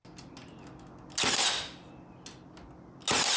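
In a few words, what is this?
nail gun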